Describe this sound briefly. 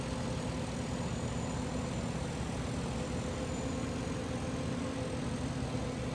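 Heavy diesel engine of a Bomag road milling machine (cold planer) running steadily, an even deep drone with a constant hum.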